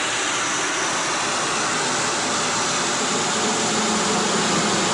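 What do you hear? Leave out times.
Homemade hybrid jet thruster, a 3D-printed compressor spun by an electric motor feeding propane combustion in a stainless steel water-bottle combustor.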